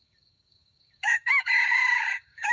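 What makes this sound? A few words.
rooster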